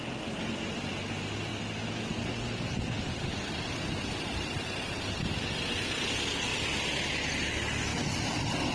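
Road traffic noise: a steady low vehicle hum with tyre hiss that swells about six and a half seconds in as a vehicle goes by.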